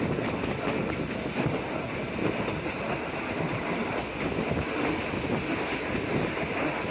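Kalka–Shimla narrow-gauge toy train carriages running along the track, heard from the carriage's open window: a steady rumble with occasional faint clicks from the wheels.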